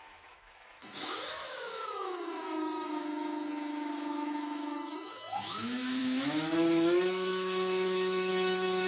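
Brushless electric motor and two-blade pusher propeller of an E-flite Opterra flying wing run up on the bench: it starts about half a second in, settles at a steady speed, rises to a higher steady pitch about halfway through, and begins to spin down at the very end, with a thin steady high whine above it. A static thrust test; the motor pushes well.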